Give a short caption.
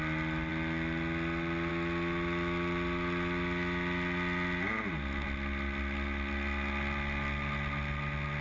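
Race motorcycle engine heard from the bike's tail.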